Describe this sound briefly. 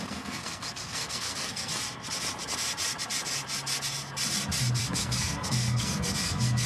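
1913 ALCO 0-4-0 steam locomotive venting steam with a continuous hiss that flutters rapidly.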